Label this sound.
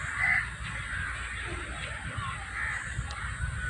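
bird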